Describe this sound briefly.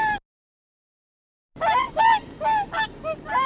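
Swans honking.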